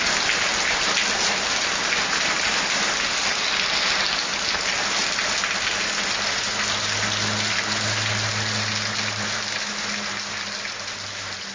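A steady rushing hiss like heavy rain or blowing air, with a low hum joining about six and a half seconds in.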